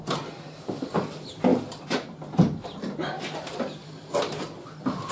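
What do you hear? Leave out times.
Irregular wooden knocks and taps, about a dozen short clacks, as a timber handrail and newel post are handled and fitted together.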